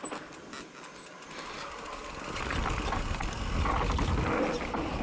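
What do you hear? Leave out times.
Mountain bike riding down a dirt forest trail: tyres rolling over dirt and roots, with sharp clicks and rattles from the bike.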